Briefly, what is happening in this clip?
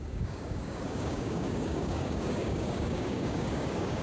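Ocean surf: a wave breaks and washes in.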